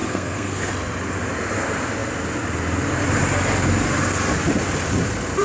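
Motorcycle engine running as the bike rides through street traffic, heard from a handlebar-mounted phone, with wind rushing over the microphone. It gets a little louder a little after halfway.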